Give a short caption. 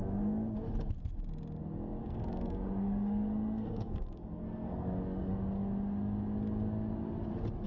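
A hot hatchback's turbocharged four-cylinder engine accelerating at full throttle through the gears.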